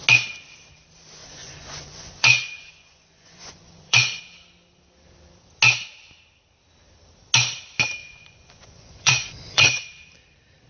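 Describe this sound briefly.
Sledgehammer blows on a steel driving cap atop a steel greenhouse ground post, driving the post into the ground.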